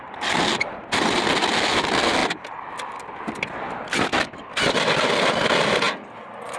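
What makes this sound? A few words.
power drill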